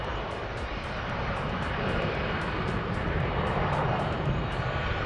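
Jet engine noise from a Delta Connection Bombardier CRJ-900's two rear-mounted turbofans as it rolls at speed down the runway, a steady roar that swells louder about two to four seconds in.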